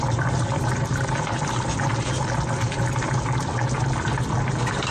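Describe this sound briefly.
A cooking pot bubbling at a boil.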